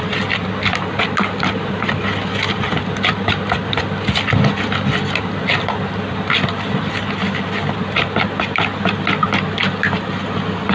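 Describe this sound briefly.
Silicone spatula stirring a wet egg-and-meal fishing bait mixture in a plastic bowl.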